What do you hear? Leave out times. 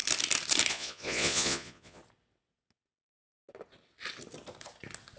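Clear plastic packaging crinkling and rustling as a pattern booklet is handled in and out of its plastic sleeve.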